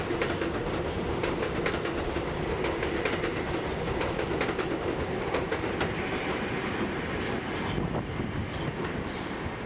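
A New York City Subway 7 train of R142A/R188 cars pulling out past the platform, its wheels clacking over the rail joints in quick, irregular clicks over a steady rumble. The clicks thin out after about six seconds as the last cars pass, and a thin high wheel squeal comes in near the end.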